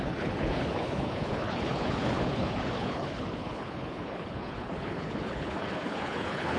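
Sea surf washing and breaking against shoreline rocks, with wind buffeting the microphone. The wash swells and eases, lower in the middle and rising again near the end.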